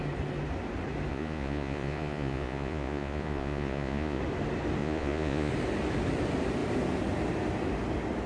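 KTX high-speed train pulling out along the platform, a steady rumble of wheels and running gear that grows a little louder past the middle as the rear power car goes by. A low hum underneath dies away about halfway through.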